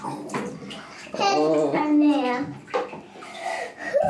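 A toddler's voice, wordless and about a second long, in the middle, over faint water sloshing and small knocks in a bathtub.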